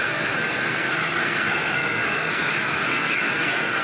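Belt conveyor running: a loud, steady machine noise with a few thin high whine tones held over it.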